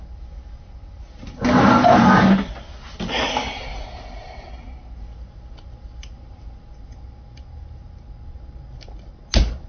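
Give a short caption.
Hands working on a small RC truck.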